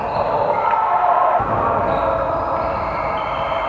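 Basketball game on an indoor court: a ball bouncing on the floor once, about one and a half seconds in, amid steady high squeaking tones.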